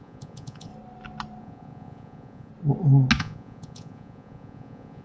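Computer keyboard and mouse clicks in short scattered runs. About two and a half seconds in comes a louder, brief low sound mixed with clicks.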